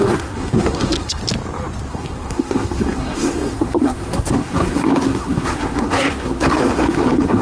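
Backyard chickens pecking and scratching in straw-covered dirt: irregular rustling and tapping, with clusters of louder scuffs just after the start and again near the end.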